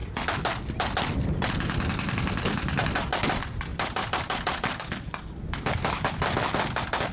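Blank gunfire from machine guns and rifles: rapid bursts of shots, several a second, with short breaks about one and a half seconds in and again about five and a half seconds in.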